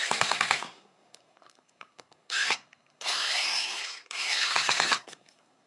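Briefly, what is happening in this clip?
Small cordless electric screwdriver driving the terminal screws of a plug end tight in several short runs, its motor pitch dipping and wavering under load as each screw seats. Some runs end in rapid clicking.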